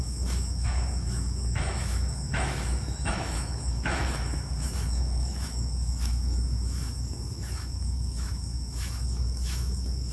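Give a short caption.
Steady high-pitched chorus of crickets.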